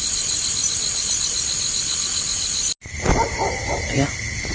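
Insects trilling, a steady faint high pulsing chirp. The sound cuts out briefly about three seconds in and returns with a different steady insect tone and a few faint short calls or scuffs.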